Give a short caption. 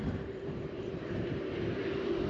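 Highway traffic on the bridge roadway.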